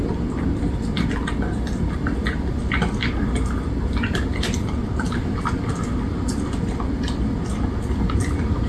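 A dog chewing a Whimzees dog treat: faint, irregular small clicks of its teeth working the chew, with one sharper click near the end.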